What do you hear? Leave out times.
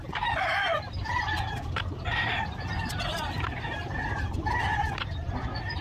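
Chickens clucking and calling again and again, with a couple of sharp knocks.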